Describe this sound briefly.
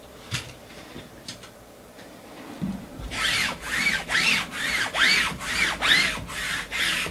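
A few light taps as shrink-wrapped cardboard card boxes are pushed into place.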